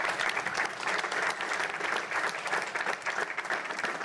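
People applauding: steady, dense hand-clapping.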